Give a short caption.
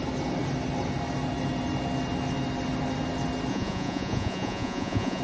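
Heavy twin-turbine transport helicopter heard from inside its cockpit, hovering and manoeuvring low with an external sling load. Steady turbine and main-rotor noise, a constant deep hum with a thin high turbine whine over it, unchanging throughout.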